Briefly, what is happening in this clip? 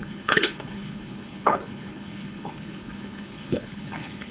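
Mustard seeds popping in hot sesame oil in a saucepan: four or five sharp, separate pops.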